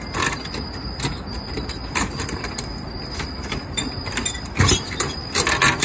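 Plastic flap of a drink vending machine's collection bin being pushed and rattled by hand, creaking and clicking, with a few louder knocks a little over four seconds in and again near the end.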